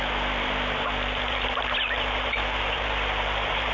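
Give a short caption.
Outdoor waterhole ambience through a low-quality stream microphone: a steady hiss and electrical hum.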